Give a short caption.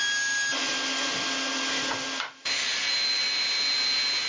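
Table saw running while a crosscut sled is pushed through the blade, cutting off the sled's wooden sacrificial fence.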